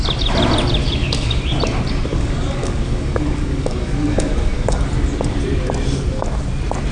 Maribor, Nova vas, Stantetova ulica - residential area ambience
ambience between two blocks of buildings. nothing special happened, which is nice sometimes.
(SD702 DPA4060)